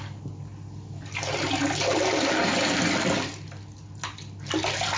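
Hands swishing a sponge through sudsy rinse water in a ceramic sink: one long slosh that swells and fades from about a second in, then two shorter splashes near the end as the sponge comes up out of the water.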